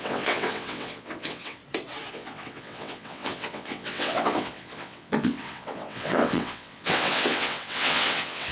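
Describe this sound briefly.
Foil and plastic packaging of a brake pad kit rustling and crinkling in the hands, with light clinks of the metal pads and fitting hardware inside and the knock of the box against a cardboard carton.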